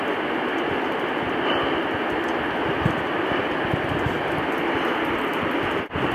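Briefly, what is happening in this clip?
Steady, even rushing roar of a waterfall.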